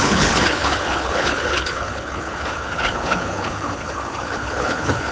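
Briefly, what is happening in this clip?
Model railway train running along the track, its coach wheels rattling and clicking over the rail joints.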